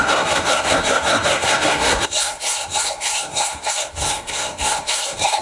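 Hand hacksaw cutting through a cold drawn steel round bar clamped in a vise, with a steady rhythm of back-and-forth strokes.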